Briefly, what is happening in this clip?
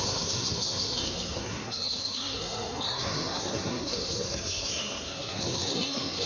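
Basketball game sounds in an echoing sports hall: the ball bouncing on the court, players' shoes squeaking on the floor, and players' voices calling out.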